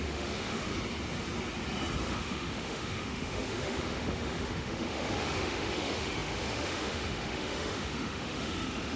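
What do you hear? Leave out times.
Long electric-hauled intermodal freight train passing through at speed.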